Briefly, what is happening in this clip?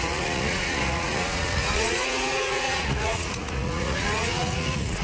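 Ski-Doo snowmobile engine running under way, its revs rising and falling again and again as the throttle is opened and eased.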